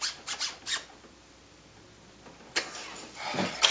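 A zipper on a knit cardigan being zipped in four quick, short strokes, then a longer zip with fabric rustle near the end.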